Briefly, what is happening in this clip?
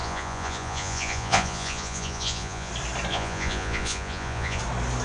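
Potato fries deep-frying in a pot of hot oil: scattered crackles and pops of sizzling.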